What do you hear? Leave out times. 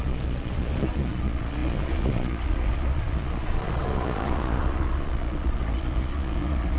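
Wind rushing over the microphone with tyre and road noise from a moving bicycle, a steady low rumble.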